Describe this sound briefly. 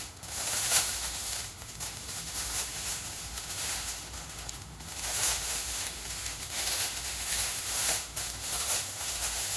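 Clear plastic bag crinkling and rustling on and off as a child pulls a rubber mask out of it.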